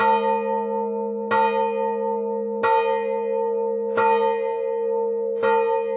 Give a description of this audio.
St-Lubin des Cinq Fonts (Eure-et-Loir), Chapelle, Cloche en volée manuelle